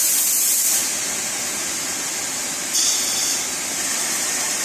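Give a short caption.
Cooling tower fill forming machine running.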